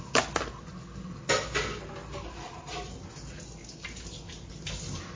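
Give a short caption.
Kitchen faucet running while crab claws are rinsed and scrubbed under the stream, broken by a few sharp knocks.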